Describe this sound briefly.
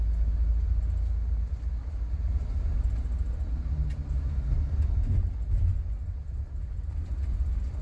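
Steady low rumble of a double-decker coach under way, heard from inside its passenger cabin.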